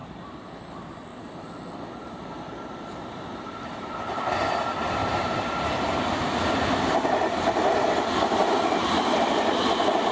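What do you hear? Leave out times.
JR Kyushu 883 series 'Sonic' electric limited express trains passing at speed, with rail and wheel noise carrying a few steady whining tones.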